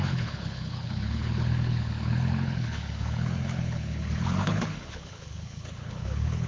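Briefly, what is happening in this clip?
Land Rover Discovery 1's 300Tdi 2.5-litre four-cylinder turbodiesel working under load as the truck crawls up a rocky step. The revs rise and fall again and again.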